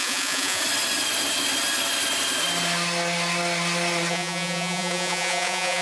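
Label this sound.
bandsaw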